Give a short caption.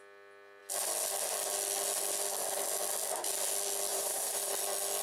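Stick welder: the transformer hums steadily while the electrode is struck against a steel fitting on a propane bottle.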